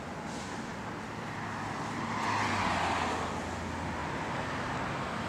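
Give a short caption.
Road traffic passing.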